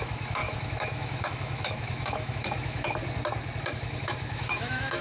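A hammer strikes a rusty steel pipe in a steady rhythm, about two blows a second, each with a short metallic ring. A steady low hum runs underneath.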